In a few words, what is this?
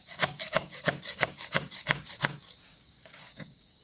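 hand tool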